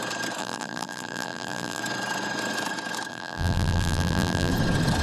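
Computerized sewing machine running a row of decorative stitching on denim: the motor starts up with a brief rising whine and holds a steady high hum, and about two-thirds of the way through the stitching gets much louder and heavier.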